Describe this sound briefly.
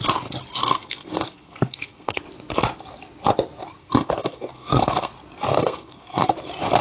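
Close-miked crunching of ice blocks coated in matcha and milk powder, bitten and chewed.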